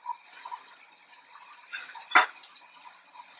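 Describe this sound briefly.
A cooking utensil knocking and scraping against a pan on the stove, with three sharp clinks.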